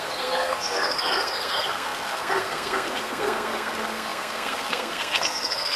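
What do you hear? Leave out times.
Birds in a quiet outdoor chicken run.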